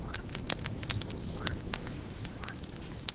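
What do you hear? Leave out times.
Dense, irregular crackling clicks, with short bird chirps here and there.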